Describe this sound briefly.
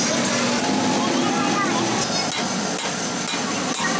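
Steel pliers working at the metal bush eye of a Corolla suspension arm, giving a few sharp metallic clicks and taps over steady workshop noise.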